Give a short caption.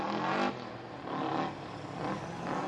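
Subaru Legacy RS Group A rally car's turbocharged flat-four boxer engine running with the bonnet open.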